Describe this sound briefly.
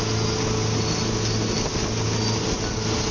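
Speedboat running at speed: a steady engine drone over rushing water and wind.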